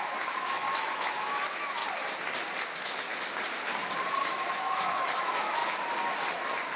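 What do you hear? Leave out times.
Large audience applauding steadily, with a few voices calling out over it now and then.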